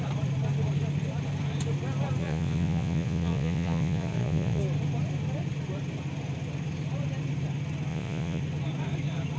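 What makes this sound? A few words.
car engine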